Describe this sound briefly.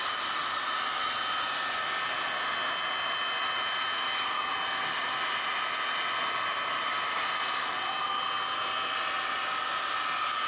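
Handheld electric heat gun running steadily: a rushing blow of air with a steady fan whine.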